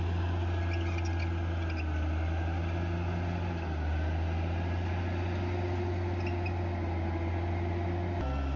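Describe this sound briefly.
Bulldozer's diesel engine running hard, its pitch sagging and recovering several times as the load comes on and off.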